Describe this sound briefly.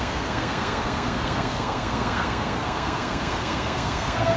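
Steady wind blowing across the microphone over the distant wash of surf breaking on the beach.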